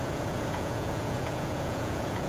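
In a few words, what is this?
engine room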